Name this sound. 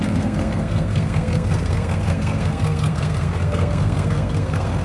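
pickup truck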